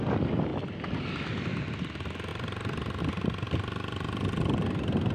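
Steady rattling engine and road noise of a moving vehicle, heard from on board.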